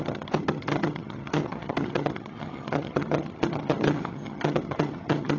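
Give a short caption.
Fireworks display going off in a rapid, continuous barrage of cracks and pops.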